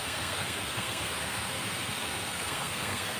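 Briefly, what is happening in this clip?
Steady rush of water flowing along a small ditch, an even noise with no breaks.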